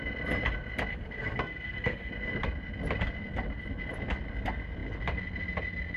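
London Overground Class 378 electric train running slowly past, its wheels clicking over rail joints about twice a second over a low rumble, with a steady high whine.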